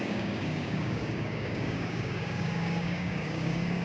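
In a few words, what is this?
road traffic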